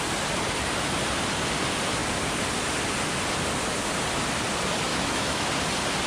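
Fast mountain creek running high, whitewater rushing over rocks and logs in a steady, unbroken rush.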